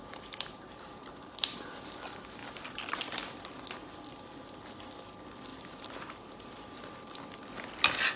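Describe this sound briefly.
Crab shells being cracked and picked apart by hand while eating a seafood boil: scattered small cracks and clicks.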